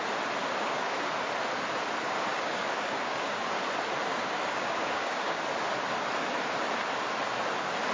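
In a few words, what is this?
stream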